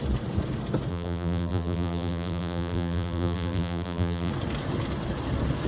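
Automatic car wash running over the car, heard from inside the cabin: a steady low rumble from the brushes and water with a hiss over it.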